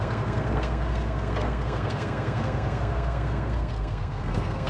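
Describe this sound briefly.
Deutz DX90 tractor's air-cooled six-cylinder diesel running steadily under load, driving a PTO flail mulcher through grass, with scattered light ticks.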